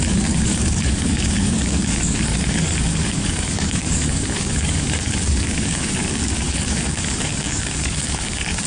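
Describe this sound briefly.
Steady rain falling on a puddle and gravel path: a fine, even hiss with scattered sharper drips.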